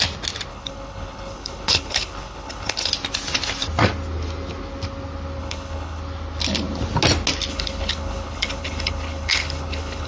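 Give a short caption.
Scattered small metallic clicks and clinks as a tin toy car's sheet-metal chassis, wheels and axles are handled and worked apart with pliers.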